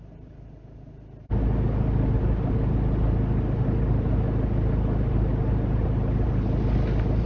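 A stationary car's engine idling, heard from inside the cabin through a dash camera's microphone: a steady low hum, faint at first and much louder from about one and a half seconds in, with a short click near the end.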